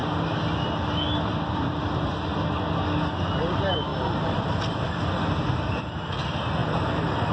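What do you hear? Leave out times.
Steady engine rumble of fairground machinery running.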